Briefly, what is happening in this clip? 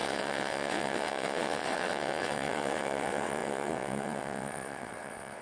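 PKP Intercity IC passenger train approaching and passing at speed.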